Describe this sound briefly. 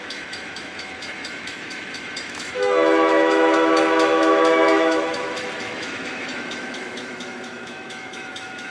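Alco diesel locomotive's air horn sounding a chord in two blasts.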